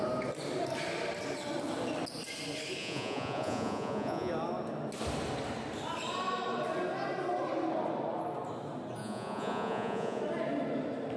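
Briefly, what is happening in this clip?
Badminton doubles rally in an echoing sports hall: sharp racket hits on the shuttlecock at irregular intervals, with footwork on the court and the voices of players and onlookers throughout.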